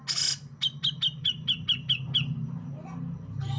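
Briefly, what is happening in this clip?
Caged grey-cheeked bulbul (cucak jenggot) singing. It gives a harsh burst.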